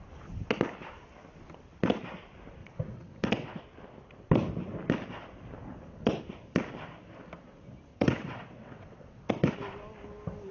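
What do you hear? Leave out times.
Celtic Fireworks Spit Crackle Strobe, a quiet 16 mm, 64-shot firework cake, firing.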